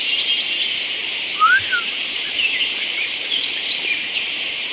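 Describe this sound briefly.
Birds calling in woodland: a busy chorus of chirps and trills.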